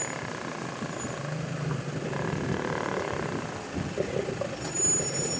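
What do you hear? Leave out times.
Vehicles idling in a stopped queue of traffic, with rough, irregular growls from a pride of lions feeding on a buffalo carcass.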